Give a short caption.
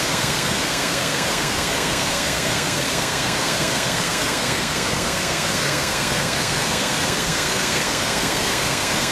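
Tall waterfall falling in several strands onto rocks.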